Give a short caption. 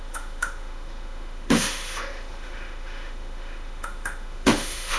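Steady low electrical hum.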